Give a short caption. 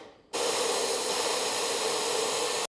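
Pneumatic cavity-wax (Movil) spray gun spraying anti-corrosion compound in hissing bursts: three short ones.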